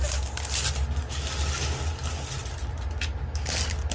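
Irregular light rustling and clicking as a diamond painting canvas is handled close to the microphone, over a low steady hum.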